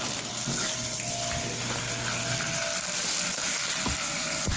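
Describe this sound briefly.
Chicken breasts sizzling in hot oil in a stainless steel skillet, a steady frying hiss. Several sharp clicks and taps of a metal utensil against the pan come through as the pieces are turned over.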